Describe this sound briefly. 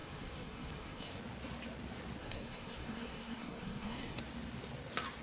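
Tarot cards being laid out on a surface by hand.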